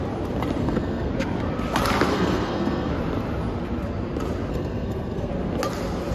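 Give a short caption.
Badminton rally.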